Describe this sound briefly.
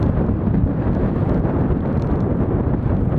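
Wind rushing over an SJ5000X action camera's microphone on a moving bicycle, a loud, steady rumble.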